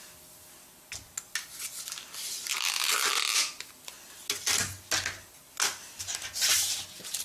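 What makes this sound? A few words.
packet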